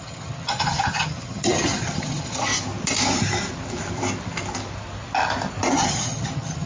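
A flat metal spatula scraping and clattering against a metal kadai as fried lentil boris are scooped out, in several short strokes, over a light sizzle of frying oil.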